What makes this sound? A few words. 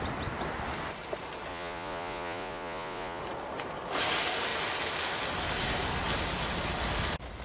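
frying pan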